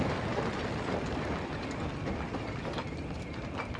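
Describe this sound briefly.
Church bell tower collapsing after a demolition blast.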